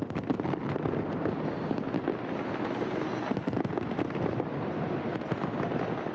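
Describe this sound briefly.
Large aerial fireworks display: a continuous, dense barrage of bangs and crackling bursts with no break.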